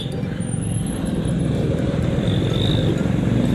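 Motorcycle riding in city traffic: the engine runs under way amid road noise and grows gradually louder.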